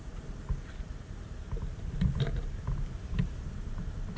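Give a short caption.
A cat eating dry kibble right by the microphone: irregular, short crunching clicks over a low rumble.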